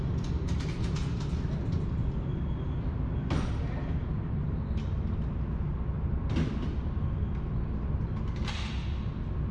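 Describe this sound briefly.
Gunshots from other lanes of an indoor shooting range.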